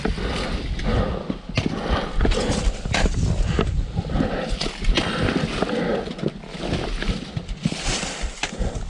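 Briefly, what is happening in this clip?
Footsteps of a hiker climbing stone steps.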